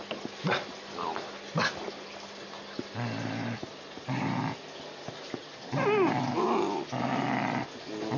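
Great Dane puppies growling in play: a run of short, low growls with a brief wavering yelp about six seconds in. Two short, sharp sounds come near the start.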